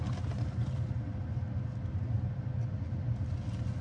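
Steady low mechanical hum with a faint constant tone, with light crinkling of a plastic bag just after the start and again near the end as hard brown sugar is broken up by hand.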